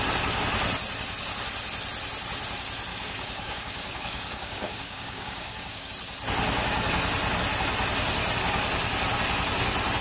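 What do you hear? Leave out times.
Engine driving a large table-mounted circular saw runs steadily as the blade cuts palm logs.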